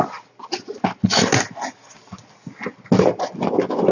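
Cardboard scraping and rustling as a taped shipping case of trading-card boxes is pulled open and the boxes are slid out. It comes as irregular bursts, busiest in the last second.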